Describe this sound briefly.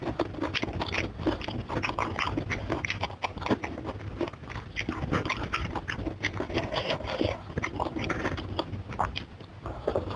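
Close-miked eating sounds: chewing and crunching a mouthful of rice with petai beans and sambal, eaten by hand, with many short crunches throughout.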